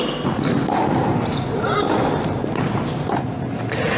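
A tennis rally in the arena's own sound: sharp racket strikes and ball bounces, about five over four seconds, over a faint crowd murmur with a few voices.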